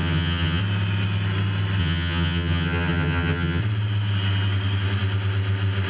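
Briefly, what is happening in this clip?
DJI Phantom quadcopter's electric motors and propellers buzzing steadily, heard close up from on board.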